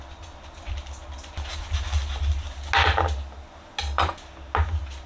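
Kitchen handling sounds: an acorn squash half and a spoon knocking and scraping on a cutting board, a few sharp knocks with the loudest about two and a half seconds in, over a low steady hum.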